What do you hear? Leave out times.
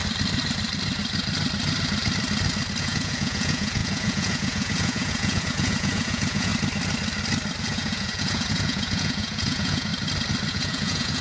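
1915 Harley-Davidson board-track racer V-twin engine running steadily on a test bench.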